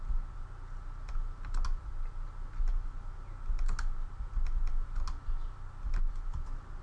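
Scattered, irregular clicks from a computer mouse and keyboard, about ten in all, over a steady low hum.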